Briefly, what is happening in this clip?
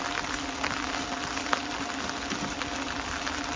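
EcoFlow Glacier portable fridge's ice maker humming steadily while it freezes ice on its prongs.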